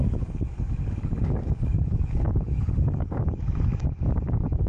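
Wind buffeting the microphone of a camera on a moving bicycle, a constant loud rumble with many short rattles and knocks from the tyres on a rough road.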